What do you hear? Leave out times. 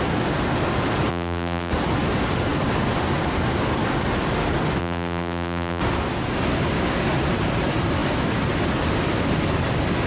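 Fast-flowing creek water rushing over rocks.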